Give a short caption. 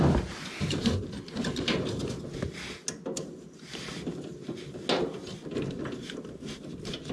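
Handling noise from hands working on wiring in an HVAC unit's control compartment: rustling, scattered small clicks and knocks.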